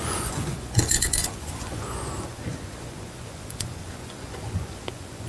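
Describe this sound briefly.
Makeup tools being handled.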